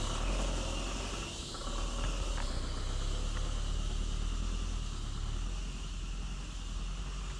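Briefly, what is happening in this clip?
A motor vehicle running as it drives, a steady engine rumble with road and wind noise.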